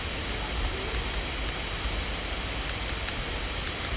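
Steady hiss of background noise, with a few faint clicks of the radio transmitter's menu keys being pressed as the setup screen is scrolled.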